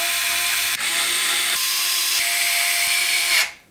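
Small electric screwdriver driving the motherboard mounting screws into the case standoffs, its motor running with a faint steady whine in a few short spells and cutting off shortly before the end.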